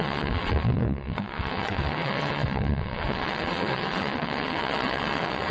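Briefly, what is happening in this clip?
Steady rushing noise from the soundtrack of a camcorder's outdoor night footage, played over the hall's speakers.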